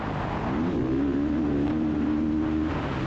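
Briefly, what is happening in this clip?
Dirt bike engine heard from the rider's helmet camera.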